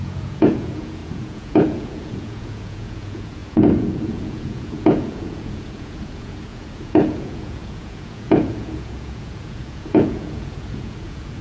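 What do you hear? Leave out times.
Aerial fireworks bursting.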